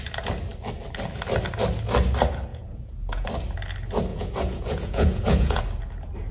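A knife slicing kernels off an ear of fresh corn in quick repeated scraping strokes, the cut kernels scattering onto a wooden cutting board. There are brief pauses about two and a half seconds in and again near the end.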